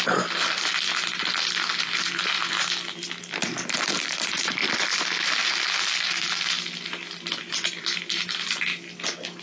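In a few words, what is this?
snack wrapper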